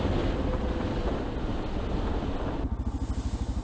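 Single-cylinder motorcycle engine running on the road with wind rush. About three seconds in it changes abruptly to a slower, evenly pulsing single-cylinder thump at low speed.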